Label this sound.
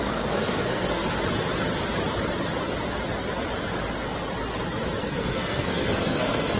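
ocean surf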